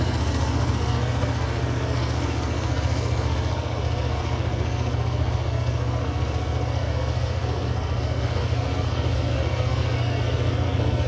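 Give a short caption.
Two TasRail diesel locomotives working hard under load as they haul a coal and container train up a grade.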